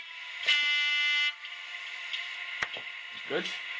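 Diesel locomotive horn from a model Class 67's DCC sound decoder, played through a small speaker. One blast cuts off just after the start, and a second blast of under a second begins about 0.5 s in, over a steady high hum. A single click comes near the end.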